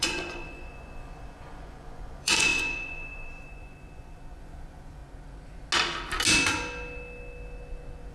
Sound effects > Objects / House appliances
Hitting metal object in basement 2
Hitting a random metal object in my apartment building's basement.
Metallic, Hit, Metal